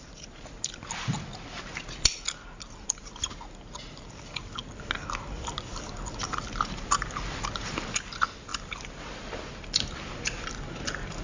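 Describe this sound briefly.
Bubblegum being chewed and cracked close to the microphone: wet chewing broken by frequent sharp snapping pops at an irregular pace.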